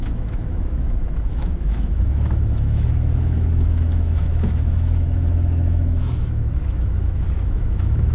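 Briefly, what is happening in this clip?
Engine of an off-road 4x4 heard from inside the cab, running under load with the revs rising and falling as it drives a muddy, rutted track, with occasional sharp knocks.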